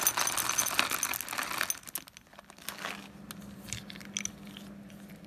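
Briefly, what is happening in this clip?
A plastic-lined packet crinkling and tearing open.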